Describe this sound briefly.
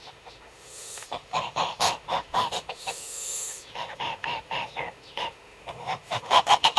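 A flock of domestic geese honking, with many repeated calls coming in bouts.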